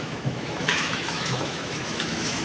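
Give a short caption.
Classroom background of faint children's chatter, with paper number cards being handled and shuffled on a wooden desk and a few light knocks.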